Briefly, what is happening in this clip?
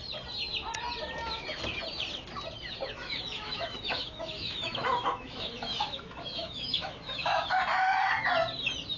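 Caged chickens calling: a constant chatter of short high peeps and clucks.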